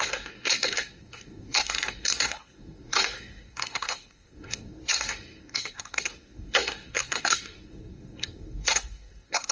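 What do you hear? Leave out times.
A pair of deer antlers rattled together.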